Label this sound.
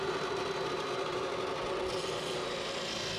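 chop saw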